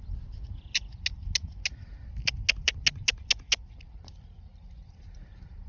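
A quick run of about a dozen sharp, close clicks, coming about five a second at their fastest, over a steady low wind rumble on the microphone.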